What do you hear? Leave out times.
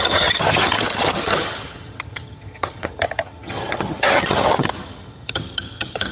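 Irregular metal clinks and clatter of a motor rotor shaft, bearing and hand tools being handled on a workbench.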